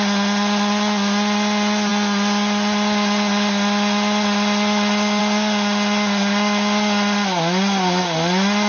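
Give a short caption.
STIHL MS 192 TC-E top-handle chainsaw's two-stroke engine running at high revs while its chain cuts a pine burl spinning on a lathe.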